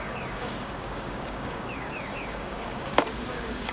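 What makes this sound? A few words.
street noise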